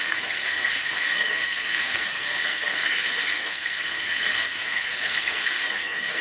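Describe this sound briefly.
Kitchen faucet running steadily into a stainless steel sink, the stream splashing over a hand and a makeup brush being rinsed under it.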